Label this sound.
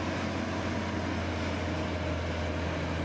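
tow tractor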